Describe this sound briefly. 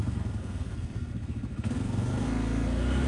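Off-road vehicle engine running hard on a muddy trail, revving up and down as it climbs and drives.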